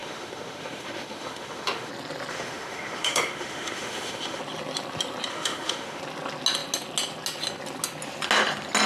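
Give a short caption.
Utensil stirring and scraping through a tomato and beef stir fry simmering in its sauce in a pan, with a steady sizzle underneath.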